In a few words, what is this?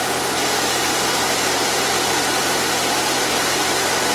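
car engine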